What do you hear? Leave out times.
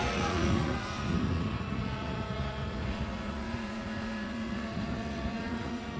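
Engine and propeller of a Zero fighter flying overhead.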